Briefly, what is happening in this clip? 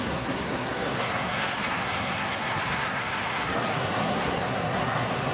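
Gleaner S97 combine harvesting corn, with a tractor and grain cart working alongside: a steady, loud noise of engines and harvesting machinery with no clear rhythm. Its character changes abruptly several times.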